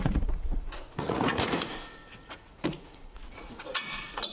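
Scattered knocks and metallic clinks as the front of a John Deere compact tractor is handled, with rustling from the handheld camera.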